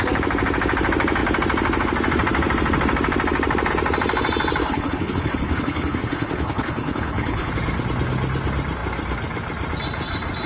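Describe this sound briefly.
10 kVA single-cylinder diesel generator set with a radiator, running at a steady speed with a rapid, even beat of firing strokes.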